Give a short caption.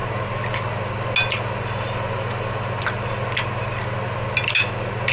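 Cutlery clinking against a plate during a meal: a handful of short, sharp clinks.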